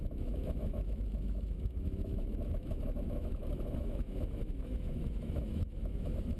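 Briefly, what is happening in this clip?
Engine of a BMW E36 3 Series driven hard through an autocross course, heard from inside the cabin.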